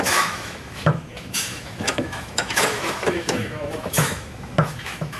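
A pair of 5/8-inch wrenches clinking and knocking against a bolt and its nylon-insert lock nut while the nut is tightened: a string of irregular, sharp metallic clicks.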